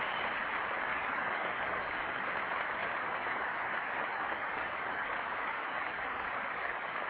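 Audience applauding, a dense and steady clapping with no break.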